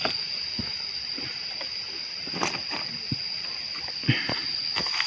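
Steady high-pitched insect drone, with scattered short rustles and snaps as pigeon pea pods are picked by hand from the bushes.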